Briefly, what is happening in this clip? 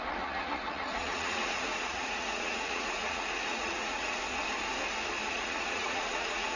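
Metal lathe running steadily with its carriage on fine power feed, the tool taking a light turning cut along a cast iron bar.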